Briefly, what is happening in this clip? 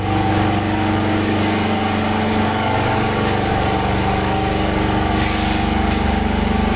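Power generator engine running with a steady drone.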